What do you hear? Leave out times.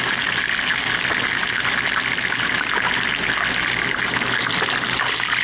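Chicken pieces frying in hot oil in a skillet: a steady, dense sizzle with fine crackling.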